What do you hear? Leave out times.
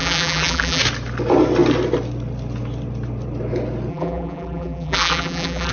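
Parchment paper crinkling and rustling in short crackles as it is handled and folded into a funnel.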